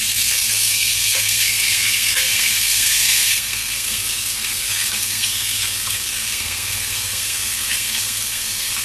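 Raw pork slices sizzling as they hit hot oil in a wok, the sizzle starting suddenly and loudest for about four seconds before settling to a steady frying hiss as the meat is stirred with chopsticks.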